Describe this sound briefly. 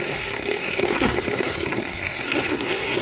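Gravel bike being ridden over a rough, technical track: continuous tyre and riding noise with a steady hum, broken by frequent knocks and rattles as the bike hits bumps.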